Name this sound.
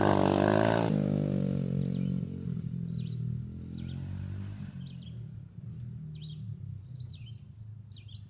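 dirt bike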